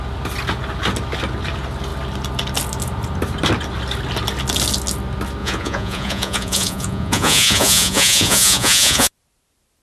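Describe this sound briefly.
Medium-bristle deck brush scrubbing a teak deck.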